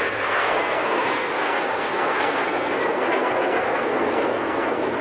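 Formation of Aermacchi MB-339 jet trainers, each with a single Rolls-Royce Viper turbojet, passing overhead: a steady rushing jet engine noise.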